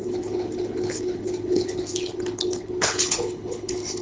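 Water in a bathtub: a steady run of water with scattered small splashes and taps as baby raccoons play in it, and a louder splash near the end.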